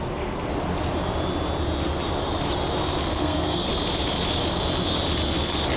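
Insects buzzing steadily at a high pitch, with a second, slightly lower buzz joining about one and a half seconds in, over a low rumble.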